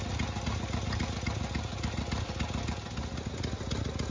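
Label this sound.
motorcycle engine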